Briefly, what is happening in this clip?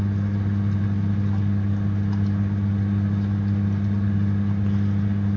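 Samsung front-loading washing machine in its prewash stage, a steady low mains hum from the machine with water swishing in the drum, the typical sound of the drain pump emptying the drum before the spin.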